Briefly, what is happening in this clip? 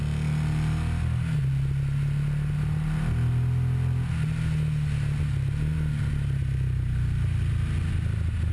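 Motorcycle engine running under way, its note rising and falling with the throttle.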